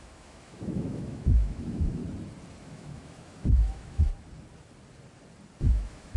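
Rushing of fast-flowing floodwater, with about five short, dull low thumps of wind buffeting the phone's microphone.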